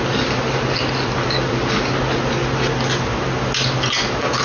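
Close-mic eating sounds from chewing a chili cheese hot dog: faint wet mouth clicks and smacks, with a short run of sharper clicks a little past three seconds in as another bite goes into the mouth.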